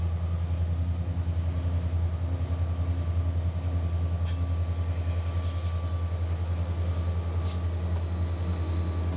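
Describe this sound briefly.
Diesel-electric freight locomotives led by a Norfolk Southern SD70M running steadily as they pull a train, a constant low engine drone.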